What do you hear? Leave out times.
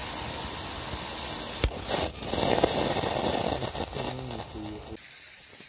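Tiny oxyhydrogen rocket engine, about 3 cm long with a 1.5 mm throat and fed by gas from a water electrolysis chamber, burning with a loud, steady hiss that starts abruptly: stable combustion.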